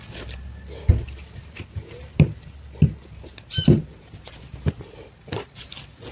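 Produce being taken out of cloth shopping bags and set down on a wooden table: scattered soft thumps and knocks with cloth handling, about half a dozen, the loudest about three and a half seconds in.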